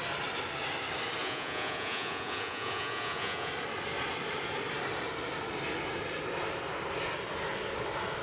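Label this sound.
jet airliner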